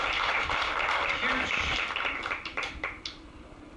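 Audience applauding, loud at first, then thinning to a few scattered claps and dying away after about three seconds.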